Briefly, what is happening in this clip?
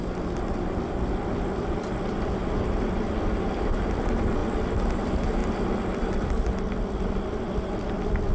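Wind rushing over the microphone and the tyre and drive hum of a fat-tire e-bike riding on pavement: a steady low rumble that rises and falls with the gusts.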